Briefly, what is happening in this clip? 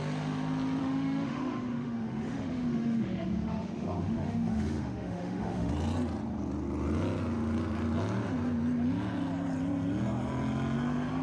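A single race car's engine lapping a short oval during time trials, its note climbing as it accelerates down the straights and falling away as it lifts into the turns.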